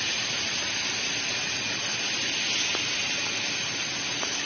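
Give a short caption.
Tropical forest ambience: a steady high insect hiss, with a few faint, short, downward-gliding bird chirps.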